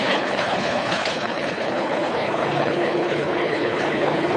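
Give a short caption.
Freight train cars rolling past, steel wheels clicking over rail joints with a steady rumble and rattle.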